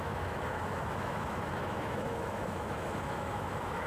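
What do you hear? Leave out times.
Double-stack intermodal freight train rolling away on the rails, a steady rumble that slowly fades as the last cars recede.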